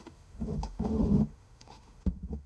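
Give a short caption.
Hands pulling and twisting the rubber boot on the outer joint of a removed CV axle.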